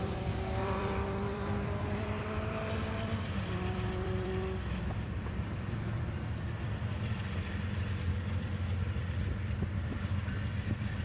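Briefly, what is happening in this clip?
Freight train cars rolling past with a steady low rumble and hum.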